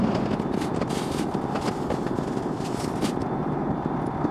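Grocery orders being loaded onto a car's back seat: plastic bags rustling and boxes knocking down in scattered clicks and thumps over a steady hiss.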